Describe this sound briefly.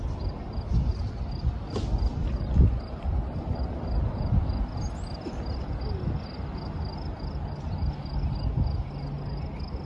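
Outdoor ambience of low, gusty rumbling from wind and rushing water.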